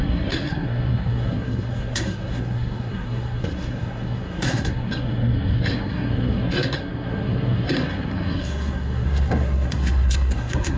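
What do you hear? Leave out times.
Oily metal parts of a power steering control valve being handled and set down on a concrete floor: scattered sharp clicks and clinks at irregular spacing, over a steady low hum.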